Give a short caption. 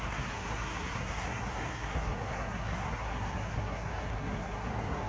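Steady road traffic noise, an even rumble and hiss with no distinct events.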